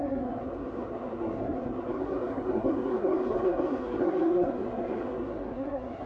Lisbon, Ponte 25 de Abril - under bridge, traffic
under bridge at river tejo. cars run over metal grades, train tracks below. incredible soundscape.
Lisbon, Portugal, 3 July 2010, 13:55